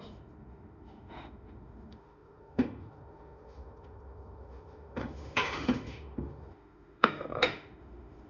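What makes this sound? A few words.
plastic bag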